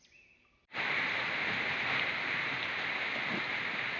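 Typhoon downpour: heavy rain falling as a steady, loud hiss that starts suddenly about a second in.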